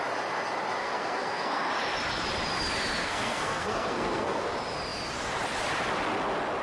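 Jet engines of carrier fighter jets running on the flight deck: a steady, noisy rush with a faint high whine that rises and falls twice.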